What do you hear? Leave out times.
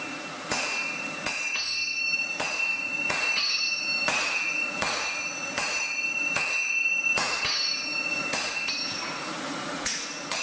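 A blacksmith's hammer strikes red-hot steel on an anvil as the spike of a tomahawk is drawn out.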